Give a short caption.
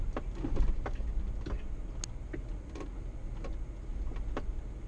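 Jeep Wrangler crawling along a bumpy dirt trail: a steady low engine and drivetrain rumble under frequent sharp clicks and knocks from the body and gear rattling over the ruts.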